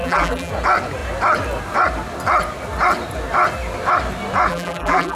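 German Shepherd barking at a helper in a bite sleeve in a steady, even rhythm of about two barks a second, the sustained guarding bark of a dog in IPO protection work.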